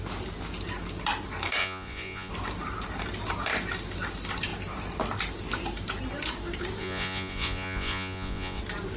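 Rottweiler puppy chewing raw chicken bone from a person's hand: a series of sharp cracks and crunches, the loudest about one and a half seconds in and another about three and a half seconds in, between smaller chewing clicks.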